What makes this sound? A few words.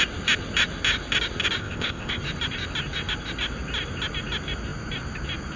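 animal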